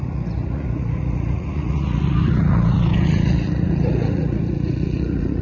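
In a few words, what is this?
engine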